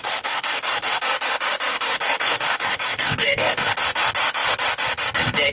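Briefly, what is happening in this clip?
Spirit box sweeping through radio frequencies.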